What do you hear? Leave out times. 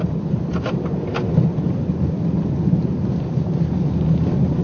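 Low, steady rumble of road traffic.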